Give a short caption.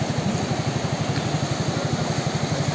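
An engine idling with a steady, fast, even pulsing, over the hiss of the surf.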